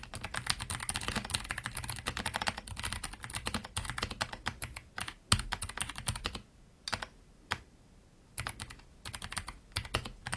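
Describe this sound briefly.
Typing on a gasket-mounted MelGeek Modern97 mechanical keyboard with Kailh Tactile switches and PBT double-shot keycaps: a quick, continuous run of key clacks with little rattle, broken by a few short pauses.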